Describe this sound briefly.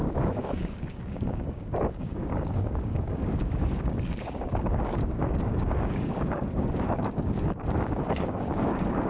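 Loud, steady rumbling and rushing noise aboard a small outrigger fishing boat at sea, the kind made by wind and sea buffeting the microphone.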